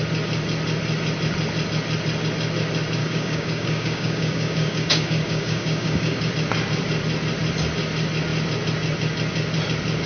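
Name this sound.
hum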